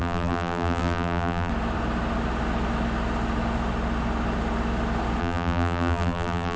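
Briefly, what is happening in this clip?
Tractor engine running at a steady speed, driving the sawmill through its PTO. The drone holds an even pitch.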